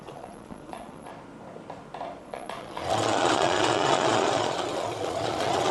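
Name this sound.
sewing machine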